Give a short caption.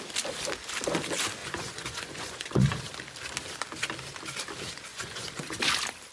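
Footsteps in sandals through wet leaves and mud on a waterlogged trail, an uneven series of crunching, splashing steps.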